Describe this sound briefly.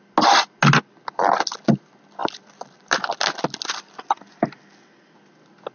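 Basketball trading cards and their plastic packaging being handled on a table.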